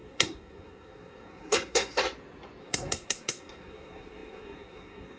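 Sharp knocks of kitchen utensils on hard surfaces: one on its own, then a quick run of three, then a quick run of four, over a faint steady hum.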